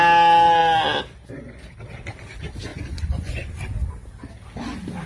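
A sheep bleats once, one long, steady-pitched call of about a second at the start, then faint knocks and shuffling.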